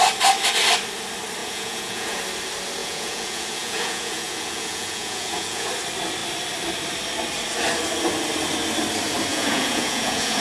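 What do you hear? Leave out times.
Narrow-gauge steam tank locomotive hissing steam as it moves slowly.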